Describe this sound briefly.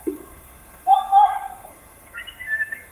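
Young men hooting and yelling in short, high-pitched calls, in three brief bursts with gaps between.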